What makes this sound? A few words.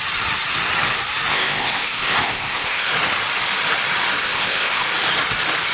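angle grinder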